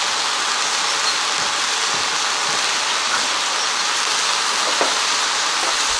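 Beef, pork and vegetables sizzling steadily in a wok over a wood fire, an even frying hiss.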